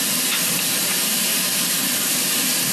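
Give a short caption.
Bathroom sink faucet running a steady stream of hot water over hands held under it.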